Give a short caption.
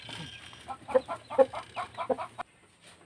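Chickens clucking.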